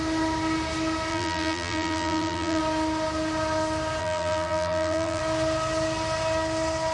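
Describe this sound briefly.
Freight train of hopper cars rolling through a rail yard, with one steady high-pitched whine held over the rumble the whole time.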